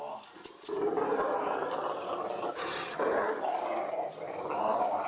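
Great Dane growling in play while wrestling with a person: long, rough growls with short breaks between them.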